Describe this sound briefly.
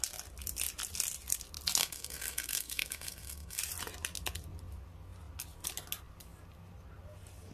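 Metallised foil wrapper of a Celebrations mini Twix being twisted and torn open by gloved hands, crinkling and crackling.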